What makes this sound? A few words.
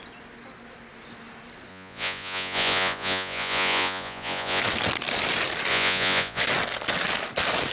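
newspaper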